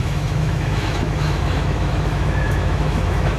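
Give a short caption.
Jeep Wrangler driving off-road: a steady low engine and drivetrain rumble with a few light knocks.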